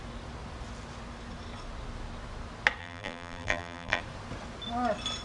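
Four short, sharp knocks a little under half a second apart, over a steady background hum, with a voice starting just before the end.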